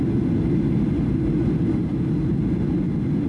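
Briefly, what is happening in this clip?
Cabin noise inside a Boeing 737-800 in descent, heard by the wing: a steady low rumble of engines and rushing air.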